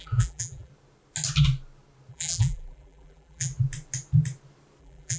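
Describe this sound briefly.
Computer keyboard keys and mouse buttons clicking in irregular clusters of taps.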